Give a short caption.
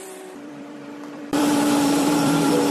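A hand chisel cutting a dovetail joint in red hardwood, giving many sharp clicks and knocks over a faint steady hum.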